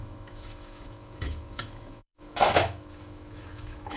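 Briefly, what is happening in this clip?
Irregular metallic clicks and clinks as steel gearbox gears, shafts and a circlip are handled and fitted into the aluminium crankcase half of a Simson M531 engine.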